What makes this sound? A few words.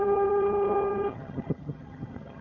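horn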